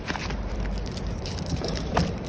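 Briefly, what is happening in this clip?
Cardboard screen box and its bubble-wrap packing being handled: the box slides open, the wrapped screen is lifted out, and there is rustling and scraping with scattered sharp clicks.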